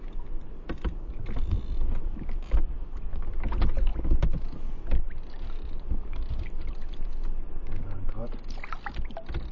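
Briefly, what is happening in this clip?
Hooked trout splashing at the lake surface while being played on a line.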